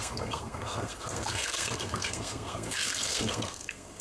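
Water poured from a plastic jug over hands into a plastic basin, in several separate splashing pours, the loudest about three seconds in. It is ritual hand-washing, the water poured over each hand in turn.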